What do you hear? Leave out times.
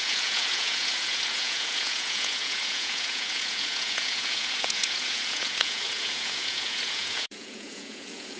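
Bacon sizzling in a frying pan over an open wood fire: a steady hiss with scattered sharp pops.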